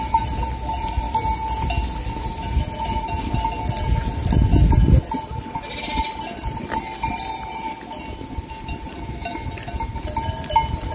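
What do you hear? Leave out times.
A grazing sheep flock's bells clinking steadily.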